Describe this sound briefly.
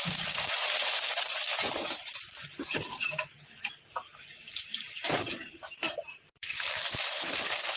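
Broken-wheat (dalia) papad frying in hot oil in a steel kadhai: steady hissing sizzle in several stretches, broken by brief drop-outs.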